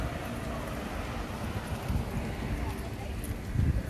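Uneven low thumps of footsteps and handling as a hand-held camera is carried across grass, over faint background voices outdoors.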